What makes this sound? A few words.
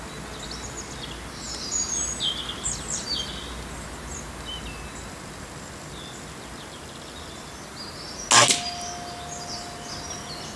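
air rifle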